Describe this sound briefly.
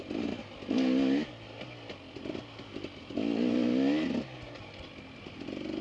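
Dirt bike engine revving on and off the throttle in quick, repeated surges, its pitch rising and falling with each burst.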